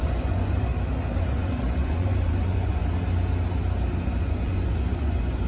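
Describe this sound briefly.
MBTA Commuter Rail diesel locomotives running with a loud, steady low rumble.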